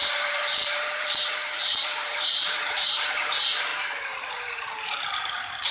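Angle grinder grinding the edge of a steel disc-brake caliper bracket: the motor whines at a steady pitch while the disc bites the metal in rhythmic strokes about twice a second. The strokes ease off for a couple of seconds past the middle, then a few more come near the end, as the edges are finished smooth.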